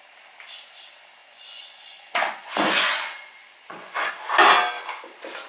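Air fryer's nonstick basket pot and its housing being handled and fitted together: a few scrapes and rattles, with a sharp knock just under four and a half seconds in.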